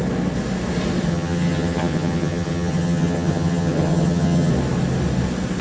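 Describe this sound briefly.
Steady low hum, like a fan or electrical hum.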